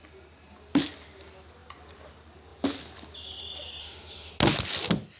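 Two sharp thuds about two seconds apart as a plastic water bottle is flipped and lands. About four and a half seconds in comes a loud clattering crash, under a second long, as the bottle hits the camera and knocks it.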